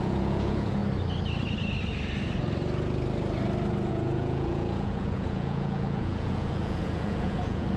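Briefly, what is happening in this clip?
Go-kart motor heard onboard while racing, its pitch rising and falling again and again as the kart speeds up and slows through the corners.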